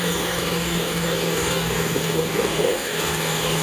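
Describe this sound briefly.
2013 Chevrolet Camaro SS's 6.2-litre LS3 V8, through its factory NPP dual-mode exhaust, running on a chassis dyno for a stock baseline pull.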